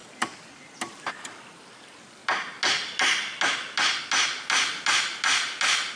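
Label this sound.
wood chopping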